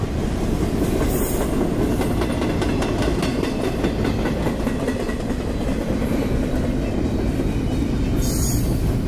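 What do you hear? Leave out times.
Double-stack intermodal freight cars of a long CSX train rolling past: a steady low rumble, with wheels clicking over the rail joints.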